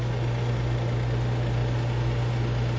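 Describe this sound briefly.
Steady rushing of a lampworking torch flame melting glass for beads, over a constant low hum.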